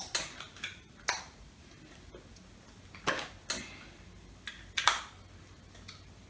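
Light clicks, taps and short scrapes of a small makeup bottle and brush being handled, about nine of them, irregularly spaced; the loudest comes a little after four and a half seconds in.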